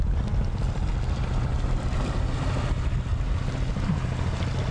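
Loud, steady low rumble of wind buffeting the microphone over choppy sea water.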